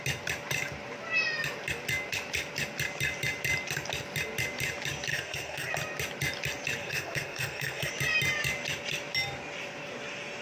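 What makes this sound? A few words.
fork, cat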